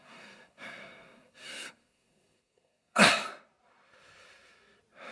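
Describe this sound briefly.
A man breathing out in a series of heavy sighs and huffs, about ten in all.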